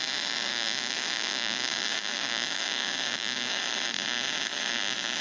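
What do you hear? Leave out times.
Hobart Handler 140 MIG welder laying a bead.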